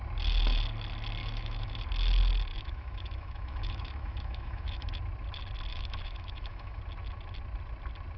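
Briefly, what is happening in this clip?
Car traffic creeping in a jam, heard from a camera on a front bumper close to the road: a steady low rumble of engines and tyres.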